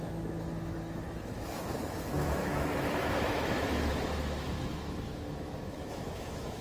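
Gulf of Mexico surf: small waves breaking and washing up the sand, with a louder surge of wash from about one and a half seconds in.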